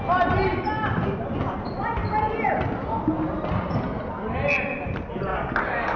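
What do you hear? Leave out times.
Basketball bouncing on a hardwood gym floor during play, under the steady chatter and shouts of spectators and players in the gymnasium.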